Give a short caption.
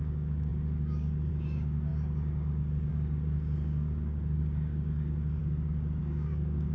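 Steady low mechanical hum like a running engine.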